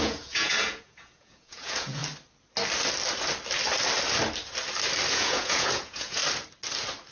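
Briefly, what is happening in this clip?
Plastic courier mailer bag crinkling and rustling as it is handled and cut open with scissors, in irregular bursts with short pauses.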